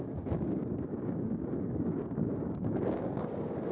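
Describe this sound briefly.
Wind buffeting the camera's microphone: a continuous rushing rumble.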